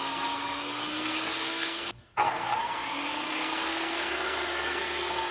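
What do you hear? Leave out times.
SKILSAW SPT99 worm drive table saw cutting wood. The motor and blade whine sags in pitch and recovers again and again as the blade takes the cuts.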